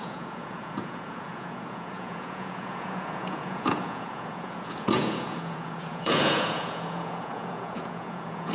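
Bolt cutters snipping wire: a series of sharp metallic snaps, small clicks early on and louder ones later, the loudest about six seconds in ringing briefly.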